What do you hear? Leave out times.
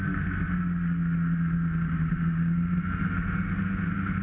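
Snowmobile engine running steadily at trail cruising speed.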